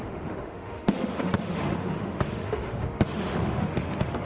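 Fireworks display: aerial shells bursting in sharp bangs, about six of them, the loudest about a second in, over a continuous dense din of further explosions.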